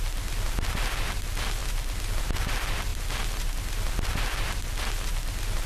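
Static-like hiss that swells and fades irregularly, with a few faint clicks.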